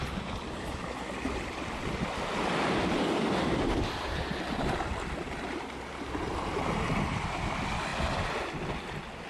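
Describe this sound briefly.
Sea waves washing over a rocky shoreline.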